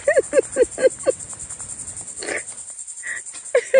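Steady high-pitched buzzing of insects. Over it, a quick run of short voiced syllables, about five a second, sounds during the first second and a half and starts again near the end.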